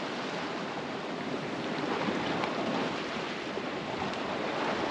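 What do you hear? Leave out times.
Sea surf washing and breaking over shoreline rocks, a steady rushing wash, with wind buffeting the microphone.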